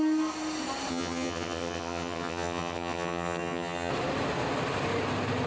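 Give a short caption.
Shimabara Railway KiHa 2500 diesel railcar moving off.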